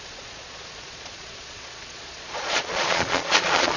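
Steady hiss, then from about two and a half seconds in a run of irregular crunching and rustling noises that grow louder.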